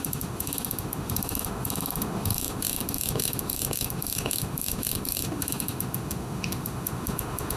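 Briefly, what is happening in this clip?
The rotating bezel of a Galaxy Watch6 Classic being turned by a finger, giving runs of quick, crisp detent clicks, one click per step.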